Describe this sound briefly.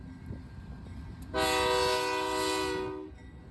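Two BNSF GE AC4400CW diesel locomotives approach with a deep engine rumble.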